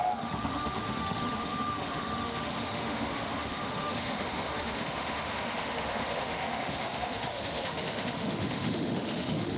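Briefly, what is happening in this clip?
BR Standard Class 7 'Britannia' Pacific steam locomotive and its coaches passing at speed on the main line, with wheels clattering over the rail joints and a loud rush that builds as the engine draws level.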